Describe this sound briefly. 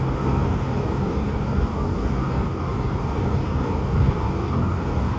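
Scania truck's diesel engine running steadily while it powers the Fassi knuckle-boom crane lowering a jet ski.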